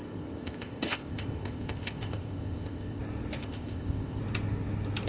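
A few faint, scattered clicks and light handling noises over a steady low hum.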